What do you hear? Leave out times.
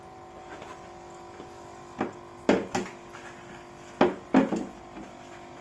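Steady electrical hum from the aquarium's equipment, with a stream of air bubbles rising in the tank.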